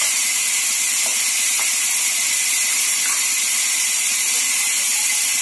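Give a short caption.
Large vertical sawmill band saw running steadily, a continuous hissing whir with no separate strokes.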